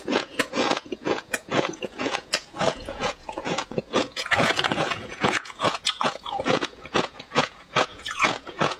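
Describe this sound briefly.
Ice dusted with matcha powder being bitten and chewed, a rapid, irregular crunching, with a metal spoon scraping ice from a glass bowl between bites.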